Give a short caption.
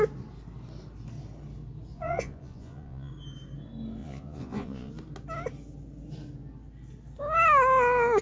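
Cats yowling in a territorial standoff.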